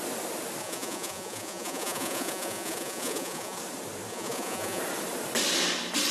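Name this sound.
rowing machine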